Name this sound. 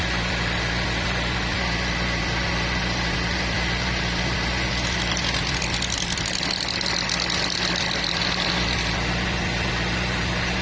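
boat engine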